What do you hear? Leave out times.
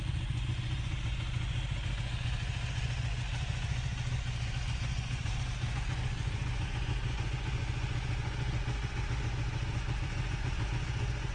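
Ducati 1299 Panigale's Superquadro L-twin engine idling steadily in neutral.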